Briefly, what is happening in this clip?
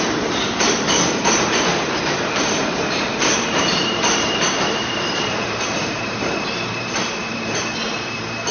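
R160 subway train running alongside the platform, with a continuous rumble and quick clicking of wheels over the rails.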